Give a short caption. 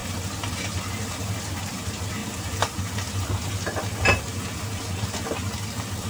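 Marinated meat slices sizzling steadily in hot oil in a nonstick frying pan, with a few light clicks along the way.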